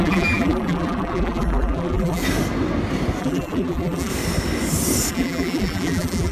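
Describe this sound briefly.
InterCity 125 High Speed Train running past along the platform.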